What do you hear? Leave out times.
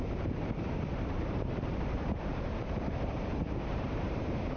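Steady wind rushing over a car-mounted camera's microphone while driving, mixed with tyre noise on a wet road.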